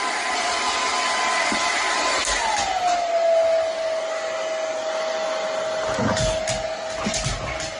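Hair dryer blowing steadily. About two and a half seconds in, its whine drops in pitch and settles lower. A few dull low thumps come in the second half.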